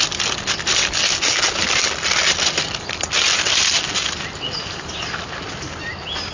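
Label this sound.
plastic wrapper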